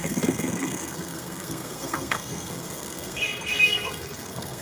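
Thick chilli paste simmering in a frying pan, bubbling and popping, busiest in the first second and then quieter. A short high-pitched tone sounds about three and a half seconds in.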